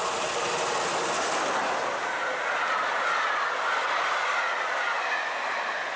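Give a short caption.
Peppercorn A1 Pacific steam locomotive 60163 Tornado and its train approaching and passing, drifting down the gradient rather than working hard.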